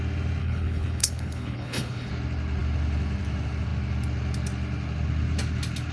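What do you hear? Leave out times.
Small plastic model-kit parts being handled on a workbench.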